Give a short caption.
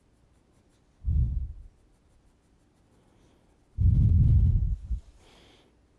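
Graphite pencil scratching on drawing paper in four short bursts of strokes.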